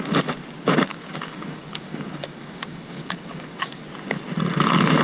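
Handling of a spinning rod and reel: a series of sharp, separate clicks and brief rustles, then a longer rustling scrape near the end.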